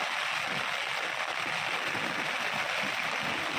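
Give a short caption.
Heavy rain pouring down steadily.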